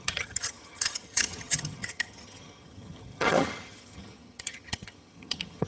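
Spark plugs being loosened and taken out of an engine cylinder head with a ratchet and socket: scattered metal clicks and clinks, with one louder short pitched sound about three and a half seconds in and a dull knock near the end.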